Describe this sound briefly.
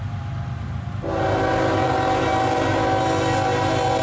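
Approaching CN freight train's diesel locomotive horn sounding three long blasts.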